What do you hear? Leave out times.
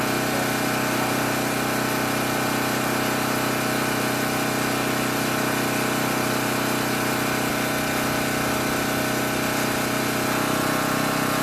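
Champion 3800-watt dual fuel portable generator's single-cylinder engine running steadily under the load of a window air conditioner; its note holds even as the draw ramps up.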